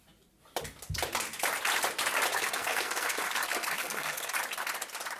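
Audience applauding, starting about a second in and dying away near the end, with a low thump as the clapping begins.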